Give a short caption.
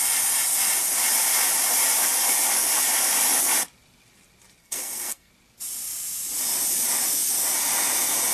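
Iwata Eclipse HP-CS airbrush with a 0.3 mm needle spraying acrylic paint.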